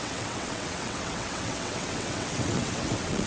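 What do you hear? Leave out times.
Wind blowing across the microphone.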